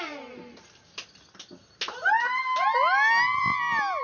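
A few sharp clicks, then from about halfway several high voices cry out together in long, overlapping calls that rise and fall in pitch.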